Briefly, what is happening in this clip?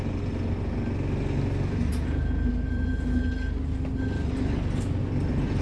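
Diesel engine of a Mercedes-Benz 1315 bus running steadily while the vehicle is driven.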